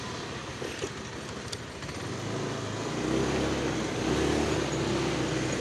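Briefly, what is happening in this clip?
Motorcycle engine running while riding along a road, with wind noise on the microphone.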